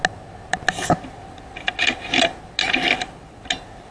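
Sharp metallic clicks and clinks, several in quick pairs, with a busier clattering stretch from about two to three and a half seconds in.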